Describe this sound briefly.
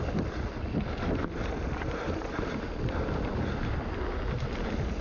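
Wind buffeting the microphone on a fast mountain-bike descent, over a steady rumble of tyres on a rough, muddy trail with scattered knocks and rattles from the bike.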